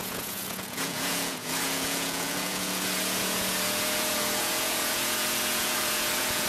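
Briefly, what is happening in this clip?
Dirt-track race car's engine heard loud from inside the car.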